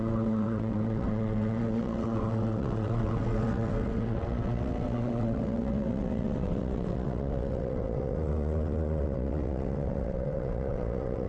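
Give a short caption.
Kart engine running at steady low revs as the kart coasts off the track and into the pits.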